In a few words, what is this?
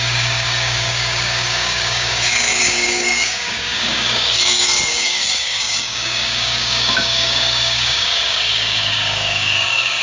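radial arm saw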